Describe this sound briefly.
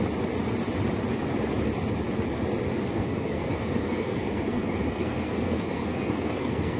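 Fast-flowing water in a narrow irrigation channel rushing and churning into white water, a steady unbroken noise.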